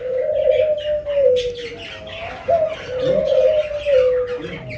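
Budgerigars twittering and chattering in a steady high haze, while a dove coos in a low call three times. Each coo jumps up at its start and then falls slowly over about two seconds.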